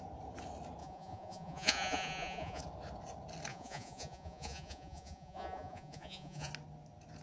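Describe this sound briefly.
Waxy backing paper and clear transfer sheet of a vinyl decal crinkling and crackling as they are handled and peeled apart.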